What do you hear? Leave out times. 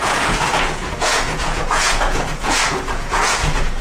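Hand work with building materials: a run of short scrapes, rubs and light knocks as drywall shims and backer-board pieces are fitted.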